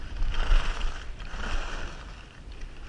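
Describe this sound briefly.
Skis hissing and scraping over groomed snow at speed, with wind buffeting a helmet-mounted action camera's microphone as a steady low rumble.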